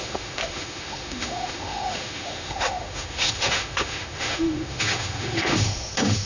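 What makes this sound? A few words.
wood chopping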